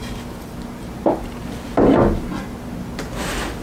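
Metal can of denatured alcohol being capped and set down on the workbench: a light knock about a second in, then a louder knock with a smaller one just after, two seconds in. A short soft rub follows near the end as a cardboard box is picked up.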